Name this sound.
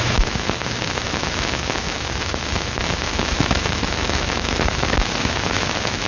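film noise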